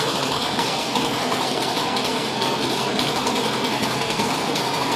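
Chevrolet small-block V8 in a 1967 Camaro running at a steady idle through open headers, loud, with a rapid even pulse of exhaust beats.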